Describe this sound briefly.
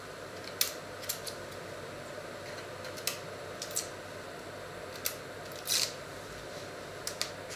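Dry, papery onion skin crackling as it is peeled off an onion by hand with a small knife: irregular short crackles and ticks, over a steady faint hum.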